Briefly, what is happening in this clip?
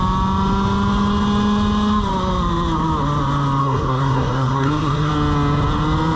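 Two-stroke TaG racing kart engine running hard, heard onboard.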